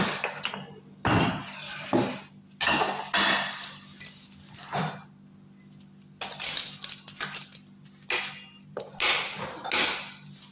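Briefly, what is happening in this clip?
A foil-lined metal baking tray clattering and its foil rustling as dough is rolled out and pressed flat on it, in several separate bursts with sharp knocks at their start.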